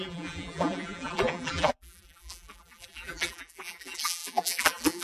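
Pool balls clicking against each other under a cue shot, over room noise. About one and a half seconds in this gives way to a horse mouthing a plastic water bottle: a run of irregular sharp plastic clicks and knocks.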